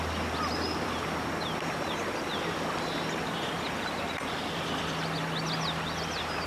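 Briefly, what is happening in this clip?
Outdoor ambience of faint steady hiss and an on-off low hum, with songbirds calling: a rising whistled note.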